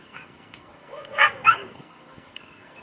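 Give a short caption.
A dog barking repeatedly in short, sharp barks, often in quick pairs or runs of three, about a dozen in all.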